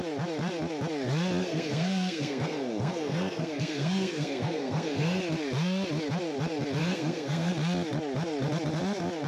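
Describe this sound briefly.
Stihl MS661 two-stroke chainsaw limbing a felled white fir, its engine pitch rising and falling constantly as the throttle is worked from branch to branch.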